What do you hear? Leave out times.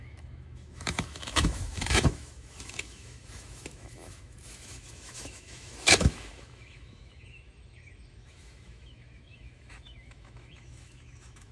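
Handling noises from a fabric puzzle caddy: rustling of its nylon cover and a few sharp clicks and taps.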